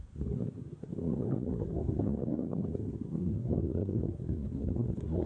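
Low rumbling wind noise on the microphone, with rustling through moorland grass and heather. It grows louder about half a second in.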